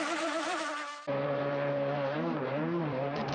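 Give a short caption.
Scale RC racing hydroplane running at speed across the water, its motor buzzing with a pitch that wavers up and down.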